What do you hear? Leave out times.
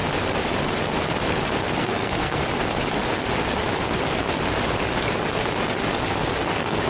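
Steady heavy rain falling on wet pavement, an even, unbroken hiss with no thunder.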